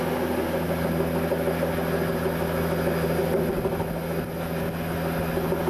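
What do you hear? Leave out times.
Steady, loud drone of the small engine and propeller of the model aircraft carrying the camera, heard from on board as it climbs.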